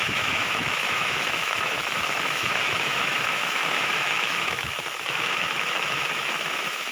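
Steady rain hissing, with low rumbles of wind on the microphone.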